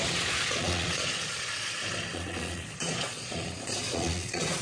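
Cubed pumpkin sizzling in hot oil in a kadhai while a flat metal spatula stirs it, with a few sharp scrapes and knocks of the spatula against the pan.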